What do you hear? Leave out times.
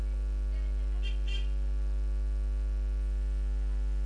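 Steady electrical mains hum: a deep 50 Hz drone with a ladder of fainter higher tones above it, unchanging throughout.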